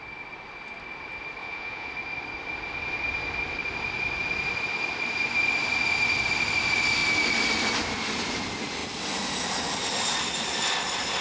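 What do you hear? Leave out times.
Boeing 747 freighter's four turbofan engines at take-off power during the take-off roll: a steady high fan whine over a growing roar, louder as the jet comes closer.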